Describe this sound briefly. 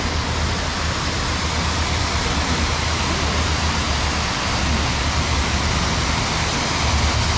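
Steady rush of flowing river water.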